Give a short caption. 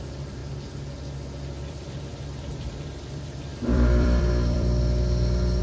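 Haas Minimill HE CNC vertical mill machining with flood coolant.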